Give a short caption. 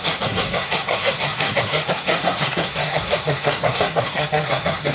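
Two saddle-tank steam locomotives coupled together, chuffing steadily in a rapid, even rhythm of exhaust beats.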